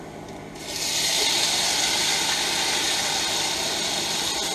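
Canned red beans in sauce poured into a hot oiled pan, setting off a steady sizzle that starts about a second in.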